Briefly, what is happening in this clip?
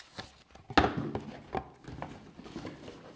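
Hands handling cardboard watch packaging.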